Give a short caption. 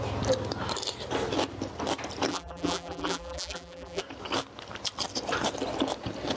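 Mouth sounds of someone eating soft steamed pork skin: chewing and smacking, a dense run of short clicks.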